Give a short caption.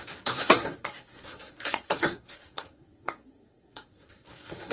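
Silicone Pop It fidget toy bubbles pressed one after another by a child's fingers: irregular soft pops and clicks.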